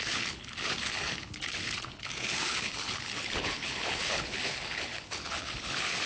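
Clear plastic bags wrapped around microscope stand parts crinkling in irregular bursts as the parts are handled and moved about.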